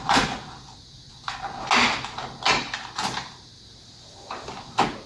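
Wires being handled and tucked into an open fluorescent light fixture: about five sharp clicks and knocks with some rustling, the loudest about one and a half seconds in.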